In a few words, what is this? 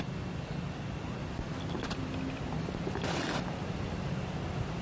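mouth clicks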